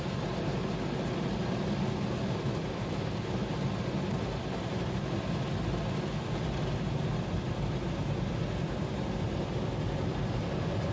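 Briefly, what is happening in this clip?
Automatic car wash heard from inside the car: water and rotating brushes working over the body, with a steady low rumble.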